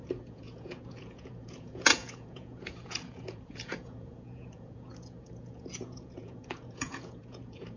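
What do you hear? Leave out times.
Close-up chewing and mouth sounds of a person eating spinach omelette and sausage, with small clicks of a fork on a plate.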